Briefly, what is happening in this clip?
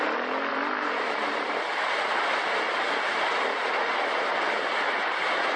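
Dual-sport dirt bike engine running under way, its note wavering up and down with the throttle, beneath a steady rushing noise.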